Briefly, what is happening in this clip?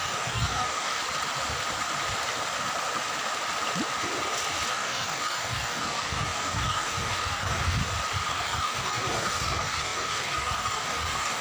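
Steady splashing and gurgling of water running into a fish pond, with wind buffeting the microphone now and then and a thin steady high tone underneath.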